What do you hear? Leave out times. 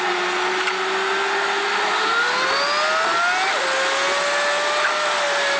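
Peugeot 307 1.6 HDi diesel heard from inside the cabin while driving and pulling a trailer.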